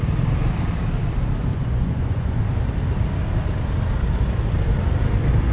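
Steady street traffic noise: a continuous rumble of passing vehicles with no single distinct event.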